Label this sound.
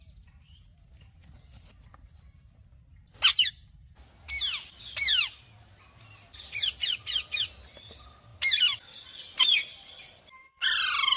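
parakeet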